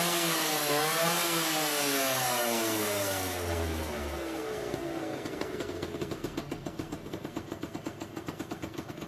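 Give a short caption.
Small two-stroke scooter engine started through its new, very long homemade welded exhaust.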